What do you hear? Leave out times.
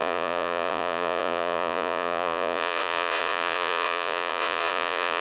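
AIMENO sleep sound machine playing a steady noise track through its small speaker.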